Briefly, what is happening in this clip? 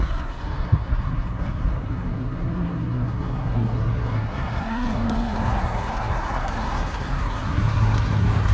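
A road vehicle's engine passing nearby.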